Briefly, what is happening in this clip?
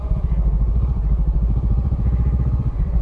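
Honda CB500X's parallel-twin engine running at low revs with a steady, even pulse as the bike creeps along at very slow speed in a slow-riding drill.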